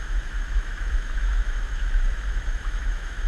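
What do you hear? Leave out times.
Steady rush of a fast river's current picked up by a GoPro camera's microphone, under a heavy low rumble and a faint high steady whine.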